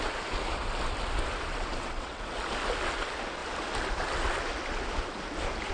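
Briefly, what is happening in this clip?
Small wind-driven waves breaking and washing up onto a pebble shore, the surf swelling and falling with each wave. Under it runs a steady low rumble of wind on the microphone.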